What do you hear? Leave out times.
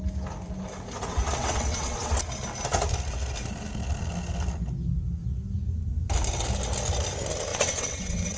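Small electric drive motor and gearbox of an RC dump truck whirring under load as it tows an RC road roller on a cable.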